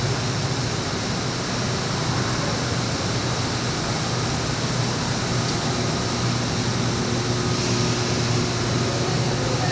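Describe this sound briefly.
Steady rushing noise of an indoor exhibit hall, even and unbroken, with a faint low hum beneath it.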